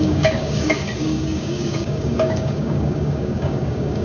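Steel ladle stirring in a steel pressure cooker, clinking against the pot three times, over the steady sizzle of cumin seeds frying in hot ghee for a tadka.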